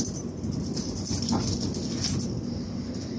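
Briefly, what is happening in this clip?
Rottweiler and blue pit bull tussling on concrete: about five short, irregular bursts of scuffling, with high jingling from their collars and scraping of claws.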